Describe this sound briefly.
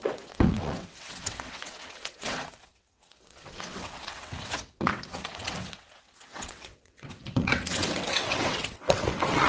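Hands squishing, stretching and pressing a thick mixed slime packed with foam beads: irregular sticky squelches and crackling, with sharp pops and clicks now and then as the slime is worked.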